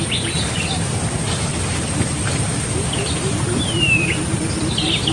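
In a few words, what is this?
forest ambience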